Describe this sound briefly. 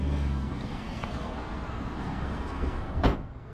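A car's engine idling close by as its passenger gets out.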